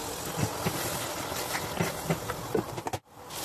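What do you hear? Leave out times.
A spoon scraping and knocking in a plastic tub, a handful of short taps.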